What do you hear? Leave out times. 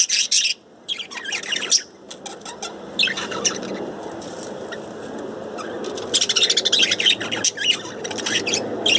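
A flock of budgerigars chattering in an aviary: quick, busy runs of high chirps and warbles come in repeated spells with short gaps.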